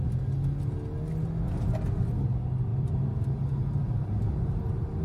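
VW Scirocco's petrol engine pulling under acceleration in second gear, heard from inside the cabin: a steady low engine drone with its pitch climbing slightly as the revs rise. This is a test for spluttering or misfire after a new coil pack was fitted to cylinder three, and the engine pulls without a misfire.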